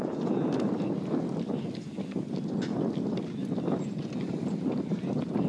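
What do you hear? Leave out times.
A horse cantering on sand arena footing, its muffled hoofbeats under a steady rush of wind on the microphone.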